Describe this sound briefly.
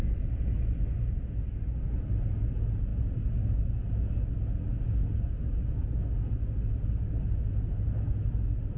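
Cabin noise of a Taiwan High Speed Rail 700T train running at speed, heard from inside the passenger car: a steady low rumble.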